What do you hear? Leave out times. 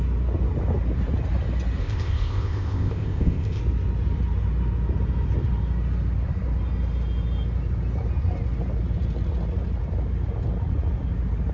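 Auto-rickshaw engine running steadily as it drives along the road, a continuous low drone with road noise, heard from inside the open passenger cabin.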